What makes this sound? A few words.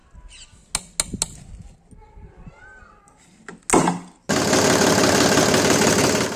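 hacksaw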